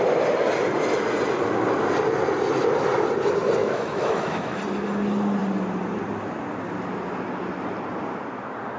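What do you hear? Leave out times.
Jet airliner passing by.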